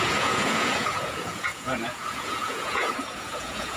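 Outdoor field sound with a rush of noise in the first second, then faint voice fragments and a few light knocks, over a faint steady high tone.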